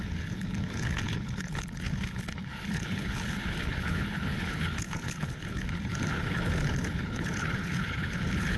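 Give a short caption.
Mountain bike (29er) riding over a rocky dirt trail: tyres rolling on dirt and stones, with scattered knocks and rattles from the bike.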